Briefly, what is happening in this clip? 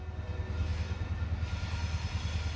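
New England Central diesel locomotive approaching with a steady low engine rumble.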